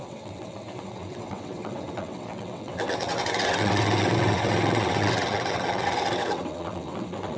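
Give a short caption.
Band saw variator drive running while the speed crank is wound up through its range, the machine sound growing louder.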